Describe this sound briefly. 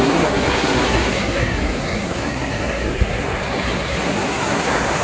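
Small, calm waves breaking and washing up onto a sandy beach.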